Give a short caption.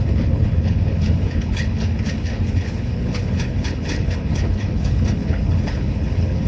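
Car cabin noise while driving in rain: a steady low rumble of engine and tyres on a wet road, with many small ticks of raindrops on the windscreen.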